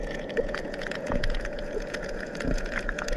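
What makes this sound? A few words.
underwater ambience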